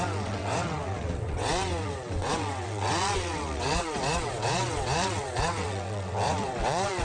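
Chainsaw engine running and revved up and down in quick blips, about two a second.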